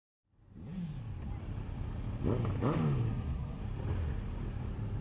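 Half a second of dead silence, then motorcycle engine and road noise fades in and runs steadily. About three seconds in, an engine revs, its pitch rising and falling.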